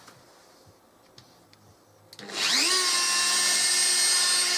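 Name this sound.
rotary tool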